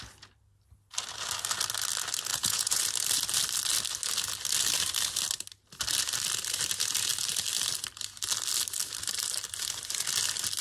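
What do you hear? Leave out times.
Thin greaseproof paper rustling and crinkling as hands press and rub it down over hop sprigs on an inked gel printing plate to pull a print.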